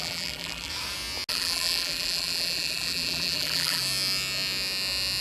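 Electric hair trimmer with a comb guard buzzing steadily as it cuts a boy's hair, dropping out for an instant about one and a half seconds in.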